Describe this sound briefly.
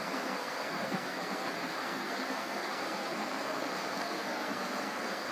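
Small waterfall pouring into a rock pool: a steady, even rush of falling water.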